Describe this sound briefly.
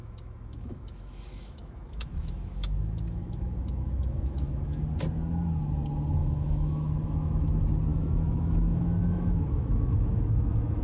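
Honda CR-V being driven, heard from inside the cabin: a low road and engine rumble.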